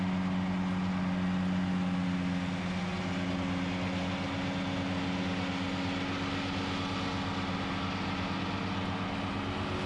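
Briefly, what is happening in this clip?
Tractor engine running steadily under load while pulling a mower-conditioner through a heavy sorghum crop.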